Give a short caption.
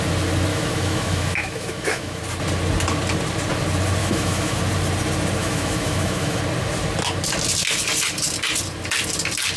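Vegetables, mushrooms and sausage sizzling loudly in a hot frying pan.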